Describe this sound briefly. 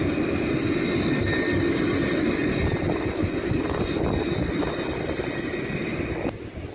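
Electric tram running on a curved track.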